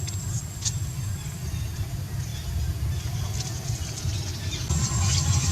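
Baby macaque sucking milk through a straw from a carton: faint, irregular slurping clicks over a low rumble. A thin steady high tone drops out early and returns about four and a half seconds in.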